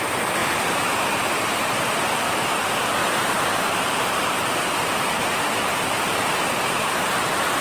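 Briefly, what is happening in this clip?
Waterfall and fast, swollen stream water rushing over rocks in a steady, loud rush.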